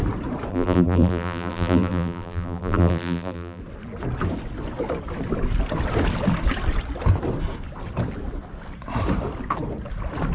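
Water slapping against the hull of a small trailer boat rocking on the sea, with irregular knocks and rustles close by.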